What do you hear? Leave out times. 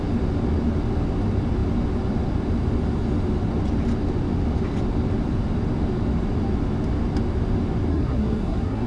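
Steady flight-deck noise of an Airbus A340-300 on approach: an even, low rush with a faint hum underneath.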